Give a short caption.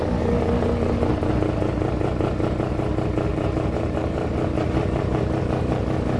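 Twin-turbo four-rotor rotary engine in a Nissan Silvia S15 idling steadily.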